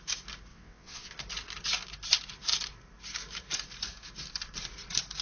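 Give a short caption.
Baking paper crackling and rustling under hands that press and pinch up the rim of a pizza base: a faint, irregular run of small crackles and ticks.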